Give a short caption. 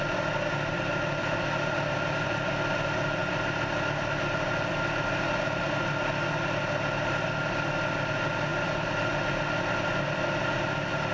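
Race car's engine running at a steady speed on the open road, its pitch holding level throughout, over a constant rush of tyre and wind noise.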